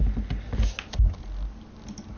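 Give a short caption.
Computer mouse clicks and desk handling noises.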